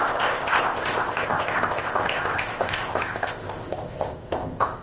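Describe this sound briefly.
Congregation applauding.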